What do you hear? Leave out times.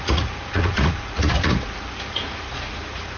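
Typing a short word on a computer keyboard.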